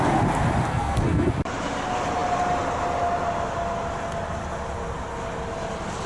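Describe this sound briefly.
A DAF XF lorry with a drawbar trailer driving past close by.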